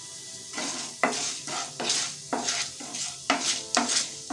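Wooden spatula stirring urad dal and mustard seeds in hot oil in a nonstick frying pan: sharp scraping strokes about twice a second, starting about a second in, over a light sizzle.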